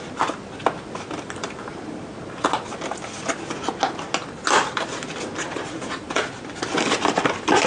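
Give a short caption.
A small cardboard parts box being opened by hand and plastic-wrapped parts taken out: scattered clicks and taps with stretches of crinkling rustle.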